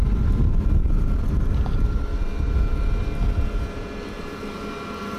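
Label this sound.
pickup truck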